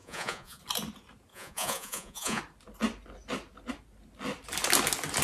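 Crunching and chewing of a crisp quinoa chip in the mouth, in irregular crackly bites. Near the end, a longer run of crinkling from the chip bag being handled.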